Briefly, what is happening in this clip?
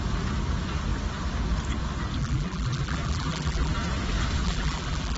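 Steady low rumble inside a car, with a few faint clicks scattered through it.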